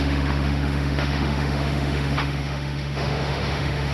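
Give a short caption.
Hitachi Zaxis 250LC-6 excavator's diesel engine running steadily while loading, its note shifting a couple of times as the hydraulics take load, with a few sharp knocks mixed in.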